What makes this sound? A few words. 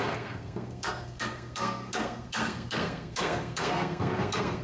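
hammer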